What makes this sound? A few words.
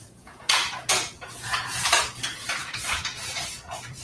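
crinkly material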